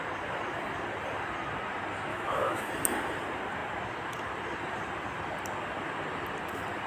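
Onion pakoras deep-frying in hot oil in a kadhai: a faint, steady sizzle, with one brief click about three seconds in.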